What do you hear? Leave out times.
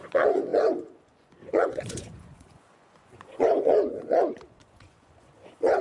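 A large dog barking at an approaching stranger, its reaction in a temperament test, while it lunges on its leash. The barks come in short groups of one to three, about seven in all.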